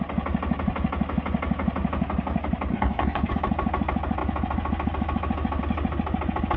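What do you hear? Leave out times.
Two-wheel walking tractor's single-cylinder diesel engine chugging as it pulls a loaded trailer.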